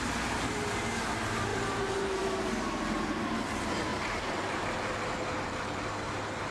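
Double-decker bus driving past close by, its engine running with a whine that slides slowly down in pitch over a steady low hum.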